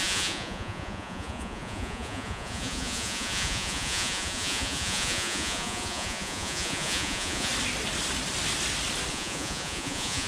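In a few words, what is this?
falling water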